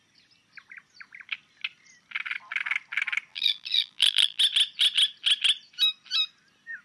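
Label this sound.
songbird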